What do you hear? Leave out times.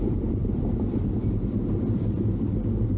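Steady low engine drone and wind rumble from a moving vehicle, holding an even level throughout.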